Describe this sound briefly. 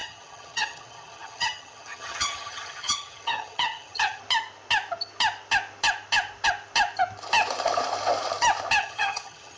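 American coots calling.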